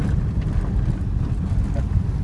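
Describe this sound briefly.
Car driving on a gravel road, heard from inside the cabin: a steady low rumble of engine and tyres on gravel.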